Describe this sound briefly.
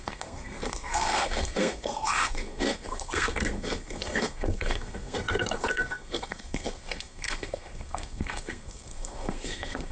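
Close-miked eating: a person bites into and chews crunchy chocolate balls, with rapid, irregular crunches and wet chewing clicks going on all the way through.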